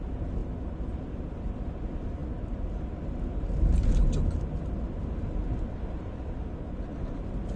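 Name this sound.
car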